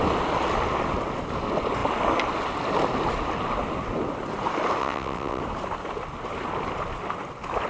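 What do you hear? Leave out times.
Small waves lapping and washing up onto a sand beach, with wind rumbling on the microphone.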